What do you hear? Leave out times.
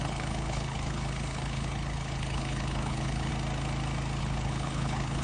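Woodland Mills HM126 portable bandsaw mill's gasoline engine idling with a steady pulsing.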